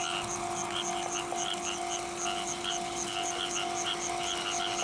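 Chorus of frogs: many short calls repeating several times a second, over a steady low hum.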